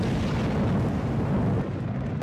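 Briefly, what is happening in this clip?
Loud, continuous rumble of thunder with no separate sharp cracks.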